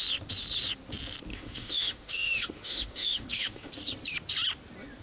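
Fox whistle blown in a quick run of short squealing notes, about three a second, many falling in pitch, a call meant to draw a fox in; the calling stops about four and a half seconds in.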